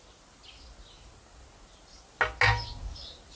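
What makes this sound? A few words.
spatula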